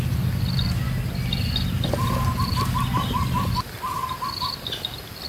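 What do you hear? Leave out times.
Birds calling: short rapid trilled calls come several times over faint high chirps. Under them a low rumble comes and goes.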